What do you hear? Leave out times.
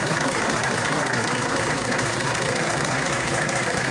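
Scania diesel engine in a Fiat truck idling steadily at an even pitch, an engine the owner calls mechanically new.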